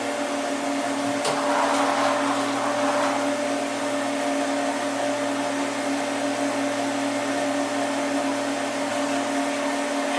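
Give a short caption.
Steady motor hum with a rushing noise, from a stainless-steel whirlpool tub's turbine running.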